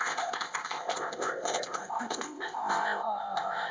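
A small group of people clapping, thinning out after about two seconds, with voices and laughter mixed in. Near the end a voice holds one long steady note.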